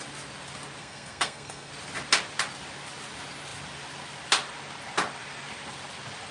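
Wood fire in a rotisserie smoker crackling, with about five sharp pops scattered irregularly over a steady low hum.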